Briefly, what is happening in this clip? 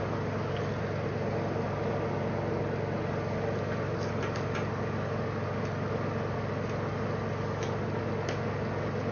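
A steady machine hum holding several fixed tones at an even level.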